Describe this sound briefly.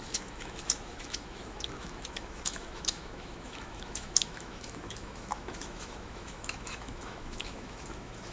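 Several people eating puri with ghugni by hand at the same time: chewing and mouth smacks with many small clicks, over a low steady hum.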